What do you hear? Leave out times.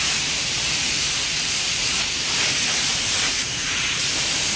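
Compressed-air paint spray gun hissing steadily as it sprays.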